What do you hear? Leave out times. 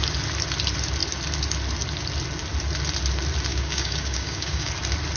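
Golibaje batter balls deep-frying in hot oil in a kadai: a steady sizzle and crackle of bubbling oil.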